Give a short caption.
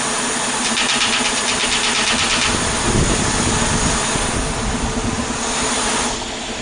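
Home-built rotating flow turbine, two metal stock-pot lids sandwiched together, spinning on pressure fed through its top hub.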